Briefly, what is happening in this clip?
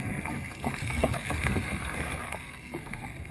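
Water lapping and splashing against a sea kayak's hull as it is paddled, with wind on the microphone.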